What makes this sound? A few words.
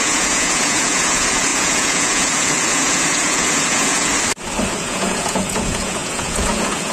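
rain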